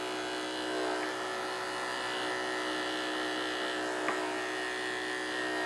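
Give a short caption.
Corded electric pet clippers running with a steady, even buzz as they shave a puppy's body hair.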